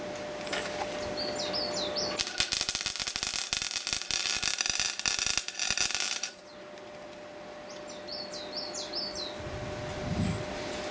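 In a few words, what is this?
welder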